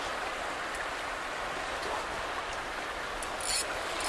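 Steady hiss of wind and choppy water around a small boat, with a brief high rasp about three and a half seconds in.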